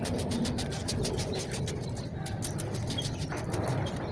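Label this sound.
spray bottle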